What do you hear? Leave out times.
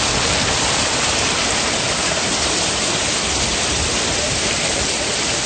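Rushing water of a rocky river's rapids and falls, a loud, steady rush.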